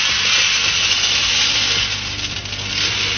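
Roasted coffee beans poured from a cup onto an enamel tray: a dense, continuous clatter of beans hitting and scattering across the tray, easing off near the end.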